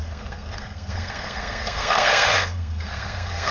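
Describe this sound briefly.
3D printed scale excavator's hydraulic system working under load as the boom and bucket lift: a low hum from the oil pump that comes and goes.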